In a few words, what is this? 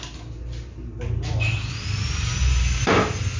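hammer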